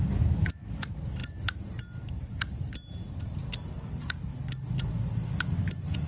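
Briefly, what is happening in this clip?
Zippo lighter lid flicked open and snapped shut over and over.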